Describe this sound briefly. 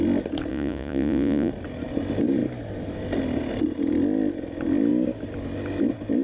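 Dirt bike engine at race pace, revving up and falling back again and again as it is worked through the gears, with knocks and clatter from the bike over rough ground.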